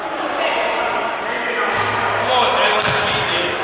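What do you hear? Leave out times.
Basketballs bouncing on a hardwood gym floor and hitting the rim during repeated three-point shots, echoing in a large gym, with voices talking throughout.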